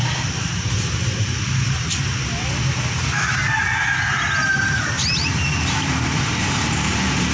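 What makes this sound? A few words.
rooster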